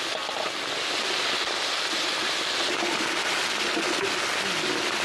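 Giant freshwater prawns (golda chingri) frying in hot mustard oil in a large metal kadai: a steady sizzle that grows louder about three seconds in, with a few light clicks of a slotted spoon stirring them.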